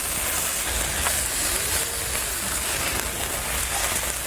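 Sliced pork belly and beef sizzling steadily in oil on a hot griddle plate.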